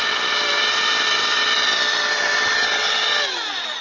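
Handheld plastic extrusion welder for geomembrane running with a steady high motor whine. About three and a half seconds in, the pitch falls as the motor spins down and stops near the end.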